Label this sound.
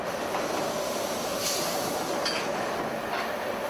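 forging hammer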